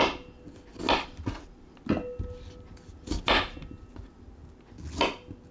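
Kitchen knife cutting cauliflower florets on a wooden chopping board: five crisp cuts about a second apart, each ending as the blade knocks the board, with a quick double cut near the middle.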